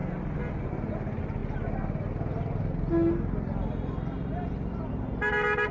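Vehicle horns in street traffic: a short low toot about three seconds in, then a louder, higher horn beeping in a quick run near the end, over a steady murmur of crowd voices and passing vehicles.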